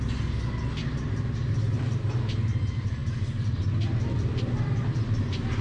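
A motor vehicle engine running steadily nearby, a low rumble, with a few faint light ticks above it.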